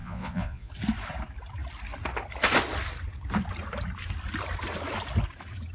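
Shallow muddy water splashing and sloshing as hands and feet work through it, with two louder splashes, one just after the start and one about two and a half seconds in.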